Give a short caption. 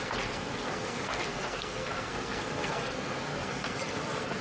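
Pumpkin stew sizzling steadily in a pot on low heat while a wooden spoon stirs it, with a few sharp knocks of the spoon against the pot.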